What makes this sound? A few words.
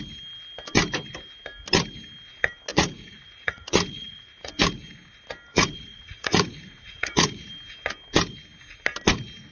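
rifle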